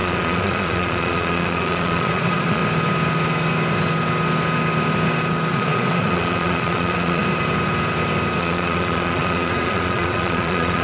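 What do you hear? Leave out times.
Milling machine running with an end mill cutting a 45-degree bevel across a metal block: a steady machine hum and whine with a constant high tone throughout.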